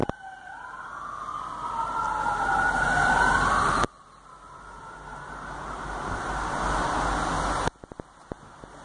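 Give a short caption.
A wailing emergency-vehicle siren, slowly sweeping up and down in pitch with two wails crossing each other.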